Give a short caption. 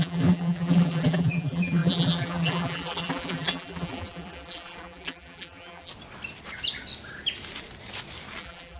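Gloved hands digging in dry soil among rusty scrap metal: scraping of earth and repeated small clinks and knocks of the metal pieces. A songbird sings in short, scattered phrases over it.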